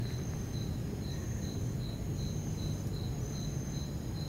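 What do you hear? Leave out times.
Crickets chirping steadily at night.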